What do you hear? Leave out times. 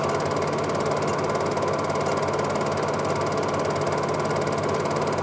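Cine film projector running: the steady, rapid mechanical clatter of its film-advance mechanism with a motor whir, unchanging throughout.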